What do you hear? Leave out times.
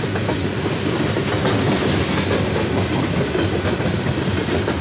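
Loaded Norfolk Southern coal hopper cars rolling steadily past, steel wheels on the rails with a clickety-clack over the rail joints.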